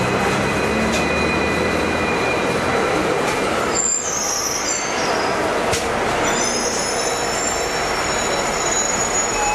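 Hong Kong double-decker tram running along street track, heard on board over steady running noise. Steel wheels squeal high on the rails for several seconds through the middle.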